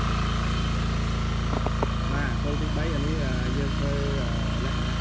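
Walk-behind two-wheel tractor engine running steadily while it drives a rotary soil-hilling attachment, with a few sharp knocks about one and a half seconds in.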